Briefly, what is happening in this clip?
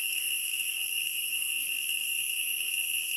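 Steady, high-pitched drone of a forest insect chorus, holding constant in pitch.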